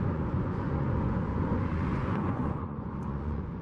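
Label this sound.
traffic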